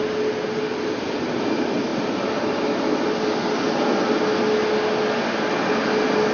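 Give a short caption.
Airbus A320-200 jet engines running at low taxi power.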